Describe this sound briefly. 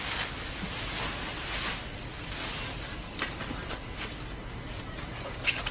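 Bubble wrap and plastic packing crinkling and rustling as foam-wrapped parts are handled and lifted out of a cardboard box.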